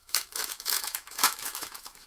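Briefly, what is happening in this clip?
Foil wrapper of a trading-card pack being torn open and crinkled by hand: a run of irregular crinkling and tearing rustles.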